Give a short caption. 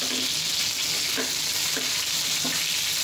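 Chicken pieces sizzling in hot oil in a frying pan.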